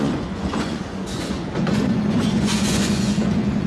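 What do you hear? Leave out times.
Slow freight train passing with its diesel locomotives, the wheels clicking and clacking irregularly over rail joints and yard switches over a steady rumble.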